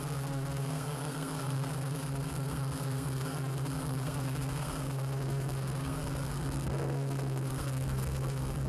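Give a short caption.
Multirotor drone's motors and propellers humming loudly and steadily.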